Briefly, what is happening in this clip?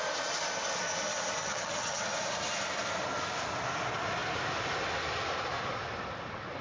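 Airbus A319-132's twin IAE V2500 turbofan engines at take-off power during the take-off roll.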